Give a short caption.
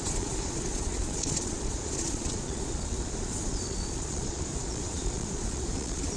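Bluebird shifting and settling on its grass nest in a nest box.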